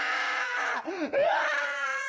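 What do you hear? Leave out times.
A man screams loudly in two long, drawn-out wails.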